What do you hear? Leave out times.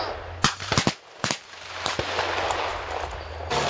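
Reenactment blank gunfire: scattered sharp shots.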